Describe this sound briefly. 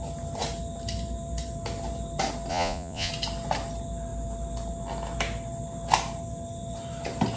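Small cardboard box being handled and opened by hand: scattered light crinkles, scrapes and clicks, over a faint steady hum with a thin constant tone.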